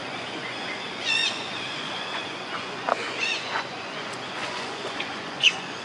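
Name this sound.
animal call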